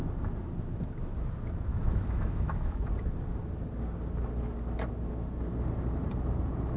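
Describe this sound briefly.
A vehicle on the move.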